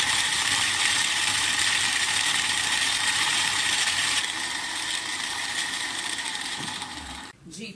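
Electric countertop blender motor running steadily, its blade churning falsa berries with water and sugar into juice. It gets a little quieter about four and a half seconds in and cuts off abruptly just before the end.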